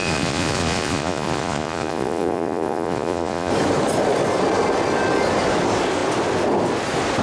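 Water from the Dubai Fountain's jets shooting up and crashing back into the lake: a loud, steady rushing roar of spray.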